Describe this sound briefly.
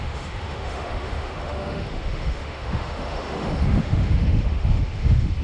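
Wind buffeting the microphone in gusts over sea waves washing around shoreline rocks.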